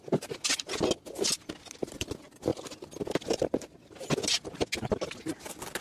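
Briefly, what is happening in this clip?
Stiff cardboard being handled and cut by hand, with a dense, irregular run of crackling, scraping and snipping clicks.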